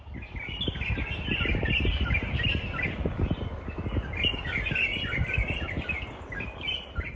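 Birds chirping and twittering in quick, repeated calls over irregular low rumbling and thumping, fading out near the end.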